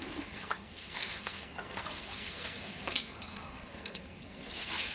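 Camp gear and utensils being handled on a table: rustling, scraping and light clinks, with a short wavering chirp about three seconds in.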